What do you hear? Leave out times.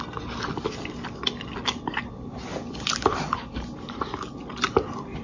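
Close-up chewing and crunching as a person eats toast and pasta straight off the plate with the mouth: irregular crunches, bites and mouth sounds.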